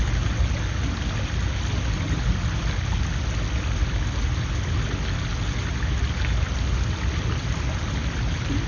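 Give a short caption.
Water running steadily, an even trickle and splash with a low rumble underneath.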